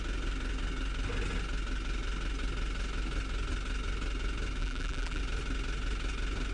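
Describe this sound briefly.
Diesel engines of heavy road-paving machinery running steadily, with a deep low hum and a steady high tone over it.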